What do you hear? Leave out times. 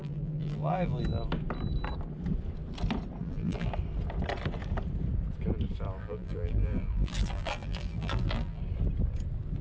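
Wind buffeting the microphone over open water, with a low steady hum that shifts in pitch now and then.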